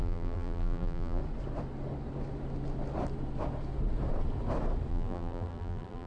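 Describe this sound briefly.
Car on the move, heard inside the cabin: engine and road noise.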